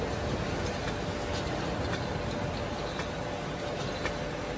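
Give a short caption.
Aluminium tube latexing and packaging machine running: a steady mechanical hum with light clicking as tubes feed along the conveyor into the stacking hopper.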